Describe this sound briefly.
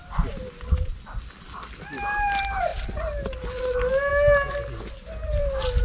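German shorthaired pointer whining in four long, high, drawn-out cries that slide down in pitch, the sound of an eager dog held on a lead at the water's edge.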